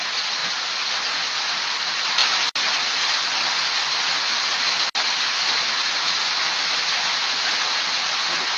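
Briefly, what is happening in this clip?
Steady hiss of rain falling.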